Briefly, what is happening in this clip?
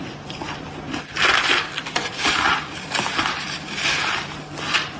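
Close-miked crunching of crushed ice, bitten off a packed lump and chewed in clusters of crisp crunches, over a faint steady hum.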